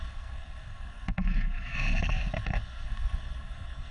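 A large hooked fish thrashing at the side of a boat, throwing up water: a sharp knock about a second in, then a short spell of splashing with a few quick knocks, over a low steady rumble.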